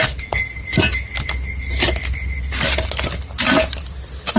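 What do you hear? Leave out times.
Burning charcoal chunks and ash being scraped and knocked off a cast-iron Dutch oven lid with a metal lid lifter: irregular scrapes, clinks and crunches of embers against the iron.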